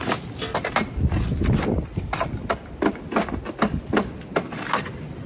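Terracotta pots and shards clattering and knocking together as they are poked, rattled and moved: about fifteen sharp, irregular knocks, stopping about four and a half seconds in.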